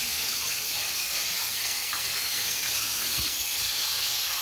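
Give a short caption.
Handheld bathtub shower spraying water steadily over a dog's wet coat, rinsing out the shampoo.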